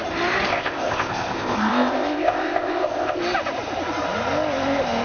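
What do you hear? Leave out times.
A drift car's engine revving hard, its pitch rising and falling as the throttle is worked through the slide, with the tyres squealing.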